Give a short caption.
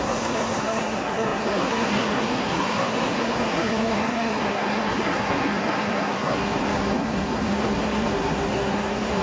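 Atlas Copco XAHS416MD portable diesel air compressor running loaded at about 2100 rpm: first a steady rush of air.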